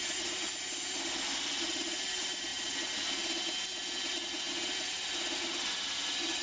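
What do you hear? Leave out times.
Homemade sawmill cutting a pine log.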